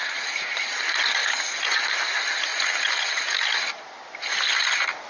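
Fishing reel being wound in to retrieve a hooked roach, its gears whirring and clicking in a long spell, then a shorter one after a brief pause about four seconds in.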